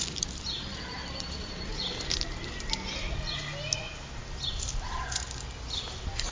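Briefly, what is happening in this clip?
Outdoor ambience of small birds chirping repeatedly, over a steady low rumble, with scattered sharp clicks.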